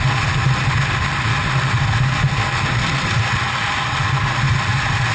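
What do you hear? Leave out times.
Kawasaki ZX-10R's inline-four engine running at a steady cruise at highway speed, mixed with heavy wind rush on the microphone. The engine note holds steady, with no revving up or down.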